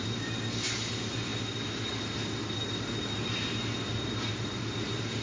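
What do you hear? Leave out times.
Steady low electrical machine hum with a thin, steady high whine above it and a few light clicks.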